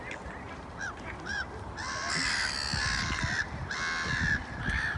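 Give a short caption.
Waterfowl calling on a lake: scattered short honking calls.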